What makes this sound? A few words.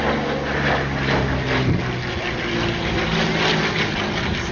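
propeller airplane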